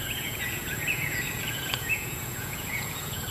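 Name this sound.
outdoor ambience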